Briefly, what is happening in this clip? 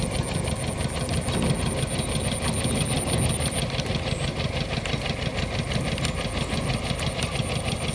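Rural outdoor ambience.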